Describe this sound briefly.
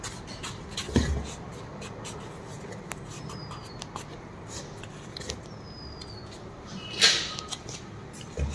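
Hands rubbing and pressing adhesive tape onto a fiberglass cast on a dog's leg: soft rustling and handling noises.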